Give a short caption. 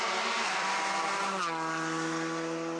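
Race car engines at full throttle.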